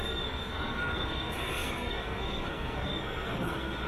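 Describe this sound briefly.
Interior running noise of a CSR Zhuzhou "AMY" light rail train in motion: a steady rumble of wheels on rail, with a faint steady high whine on top.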